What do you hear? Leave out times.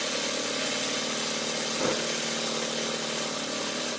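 RANEW 130 zigzag sewing machine running steadily in free-motion embroidery, its motor and needle making a constant hum.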